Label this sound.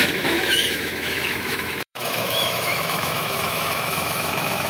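tractor engine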